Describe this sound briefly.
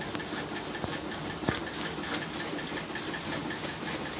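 A cow being milked by hand: quick alternating squirts of milk hitting a steel pail that is part full of milk, in a fast, even rhythm.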